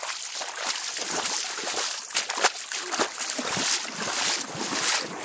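Flooding creek water rushing over and beside a flooded path: a steady, loud rush with frequent splashes. The creek is in flood from snowmelt and a thunderstorm.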